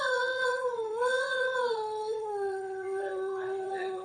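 A woman singing one long held vowel without words. The pitch wavers and slides gently down over the first two seconds, then holds steady on a lower note.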